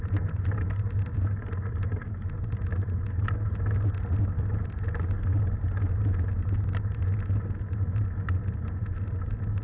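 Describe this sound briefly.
Mountain bike being ridden on a trail: a loud, steady low rumble with frequent small clicks and rattles from the bike and the ground.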